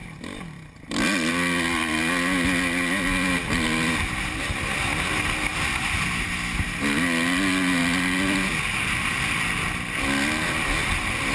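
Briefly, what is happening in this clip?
2005 Honda CRF250's single-cylinder four-stroke engine running hard as the bike is ridden on a dirt track, its pitch rising and falling with the throttle and gear changes, with wind noise on the microphone.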